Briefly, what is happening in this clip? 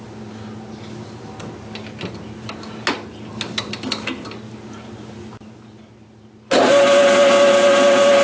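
Small metal lathe running.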